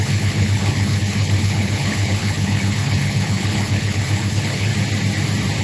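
Atlas Copco GA90+ oil-injected rotary screw air compressor running at about 8.5 bar: a steady low hum under an even rushing hiss.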